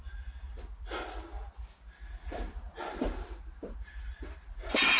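A man breathing hard in and out, about a breath every second, winded after a set of dumbbell exercises. Near the end come two loud metallic clanks close together.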